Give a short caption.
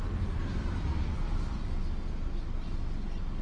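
Cabin sound of a 2004 Gillig Advantage transit bus under way.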